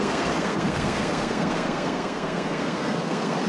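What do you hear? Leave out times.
Whitewater rapids rushing steadily around an open canoe.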